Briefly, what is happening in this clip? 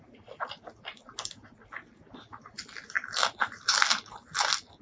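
Close-miked crunching and chewing of crisp raw vegetables.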